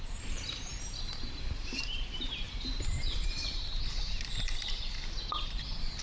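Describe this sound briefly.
Birds chirping and calling.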